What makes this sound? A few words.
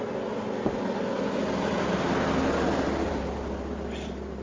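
truck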